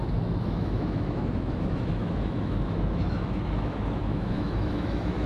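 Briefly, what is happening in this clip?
Heavy diesel trucks hauling shipping containers through a container-port gate.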